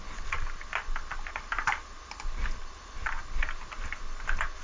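A dozen or so scattered clicks of computer keyboard keys and mouse buttons at an irregular pace, over a steady low hum.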